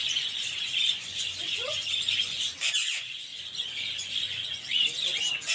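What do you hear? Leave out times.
Many caged parakeets, budgerigars and Indian ringnecks, chirping and chattering in a dense, continuous din.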